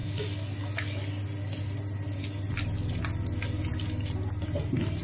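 Coconut milk and chickpeas being stirred in a hot frying pan with a silicone spatula: a wet, sloshing simmer with a few light clicks of the spatula against the pan, over a steady low hum.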